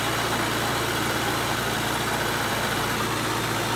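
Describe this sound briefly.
Farm tractor engine running steadily while the tractor is driven over grass.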